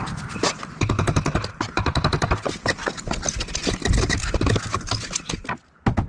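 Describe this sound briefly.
Knocks, taps and scraping of hand work on wood and building materials, coming in uneven clusters.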